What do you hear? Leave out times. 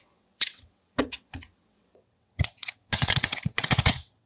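Hands pressing and handling slime and a plastic tray of slime-filled cells: sharp crackling clicks and pops in short bursts.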